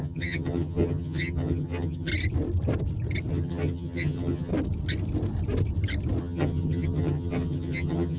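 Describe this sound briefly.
Inside a moving car on a wet road: steady road and tyre noise.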